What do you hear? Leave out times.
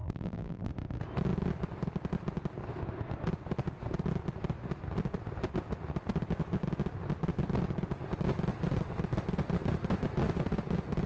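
Fireworks display.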